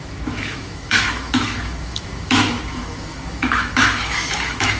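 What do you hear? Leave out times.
A metal spoon stirring and mashing soaked cornflakes in a steel bowl. The spoon scrapes and clinks irregularly against the bowl's sides.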